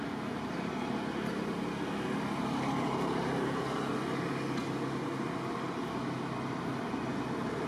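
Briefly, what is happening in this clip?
Road traffic.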